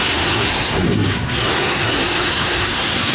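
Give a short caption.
Hot-water carpet extraction wand spraying and sucking water out of the carpet in back-and-forth strokes.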